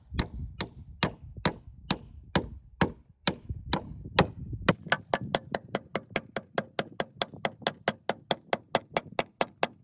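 Hammer driving nails, with steady, evenly spaced blows about two a second. About halfway through the strikes come quicker and sharper, about four a second.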